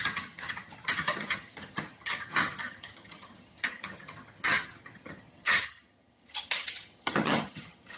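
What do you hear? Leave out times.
Hand pop-rivet gun riveting steel trunking: an irregular run of sharp clicks and metallic knocks from the gun being squeezed and the rivet mandrels snapping off, mixed with the clatter of the steel pieces being handled.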